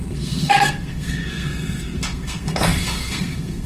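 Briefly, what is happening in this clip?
Wet hands working the walls of a thrown clay pot on a spinning potter's wheel: wet swishing and rubbing of hand on slick clay over the steady hum of the wheel.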